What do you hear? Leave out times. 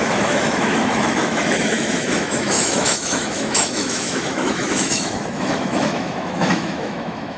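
Freight train cars rolling past close by: a steady rumble of steel wheels on rail, with sharp clicks from the wheels crossing rail joints.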